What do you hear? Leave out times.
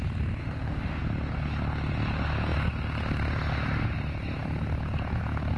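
Bombardier CRJ regional jet's rear-mounted turbofans running with a steady rushing whoosh as it rolls on the runway.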